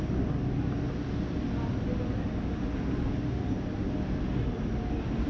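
Steady low rumble of outdoor city noise, with a few faint steady hums running through it.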